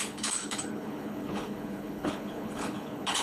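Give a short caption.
Kitchen clatter: a stone pestle knocking in a stone mortar and dishes and utensils clinking as they are handled.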